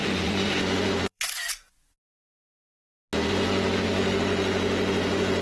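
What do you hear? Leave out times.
Tuk-tuk's small engine running steadily.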